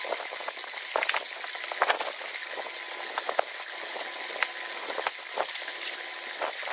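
Water running through a snow-flow gutter, an even trickling fizz with many small scattered crackles and splashes as snow slush melts and is carried along.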